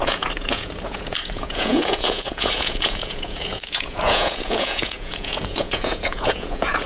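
Close-miked eating of raw shrimp in chili sauce: wet biting and chewing with many small clicks, louder about two seconds in and again about four to five seconds in.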